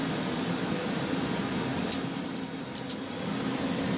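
Chevy 400 V8 idling steadily with an even low rumble, with a few light ticks from the wiring being handled.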